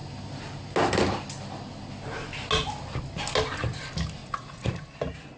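Black plastic ladle stirring boiled barley into coconut milk in a steel pot, knocking and scraping against the pot several times, the loudest knock about half a second in. The sound cuts off suddenly near the end.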